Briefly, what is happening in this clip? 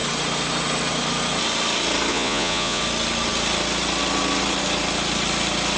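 Norwood LumberPro HD36 portable band sawmill cutting a squared log: its engine runs steadily as the band blade saws through the wood.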